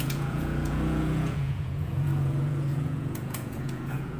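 Steady low engine hum, like a motor vehicle running, with a few light clicks.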